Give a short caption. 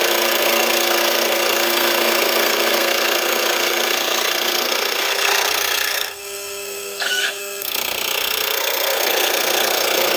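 Milling spindle running a gear cutter through a change-gear blank, a loud steady grinding cutting noise.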